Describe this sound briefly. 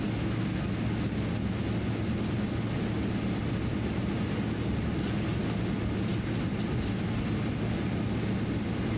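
Cabin noise of a Boeing 777-300ER airliner taxiing: a steady low hum and rush from the engines at taxi power and the cabin air.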